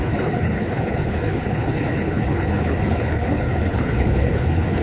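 Steady cabin noise of a car driving slowly, a low engine and road rumble heard from inside the car.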